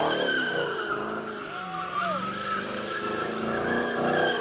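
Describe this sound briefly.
Chevrolet Camaro doing donuts: the tyres squeal without a break, wavering in pitch, while the engine revs rise and fall as the driver works the throttle.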